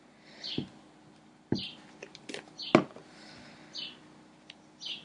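A few soft fingertip taps as a glued paper cutout is pressed down onto a wooden tabletop, spaced about a second apart, with faint rustles between them.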